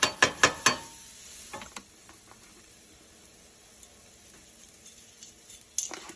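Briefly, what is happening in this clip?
Chopped onions sizzling in oil in a nonstick frying pan, stirred with a wooden spoon.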